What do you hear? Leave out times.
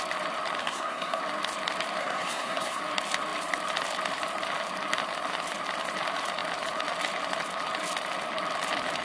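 Riding noise of a road bicycle picked up by a rear-facing seatpost camera: a steady hum of tyres and air with frequent small rattling ticks from the mount shaking over the road.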